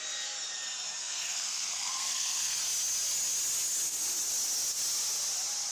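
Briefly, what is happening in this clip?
Four-engine jet airliner on landing approach passing low overhead with its gear down.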